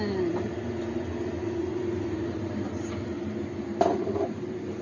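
Metal steaming pan of egg custard set down with one sharp clink and a short ring about four seconds in, over a steady kitchen hum.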